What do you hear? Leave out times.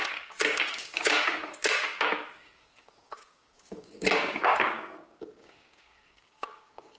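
Bypass pruning shears snipping through a green stem: about a dozen crisp cuts, some in quick pairs, with pauses between.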